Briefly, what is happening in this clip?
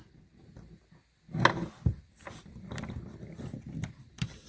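Handling noise: irregular small clicks, knocks and rustles as a micro HDMI adapter plug and its cables are fumbled at a Raspberry Pi 4's micro HDMI port, with a few louder knocks.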